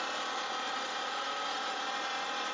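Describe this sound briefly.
Off-road vehicle engine running at a steady speed, with a steady multi-toned drone.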